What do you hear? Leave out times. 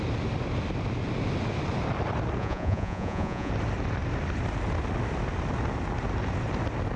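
Steady, loud wind noise on the microphone of a camera mounted outside a moving car, mixed with tyre and road noise at highway speed.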